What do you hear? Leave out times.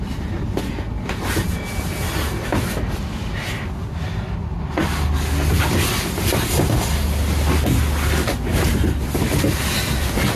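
Two grapplers scrambling on vinyl-covered foam mats.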